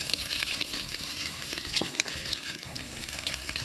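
Garlic cloves, chopped ginger and lemongrass frying in hot oil in a pot, a steady sizzle with many small crackles and pops.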